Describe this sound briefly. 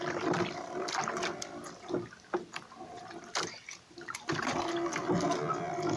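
Handline fishing from a small bamboo-outrigger boat at sea: irregular clicks and knocks from the line and the boat over water noise and a steady low hum.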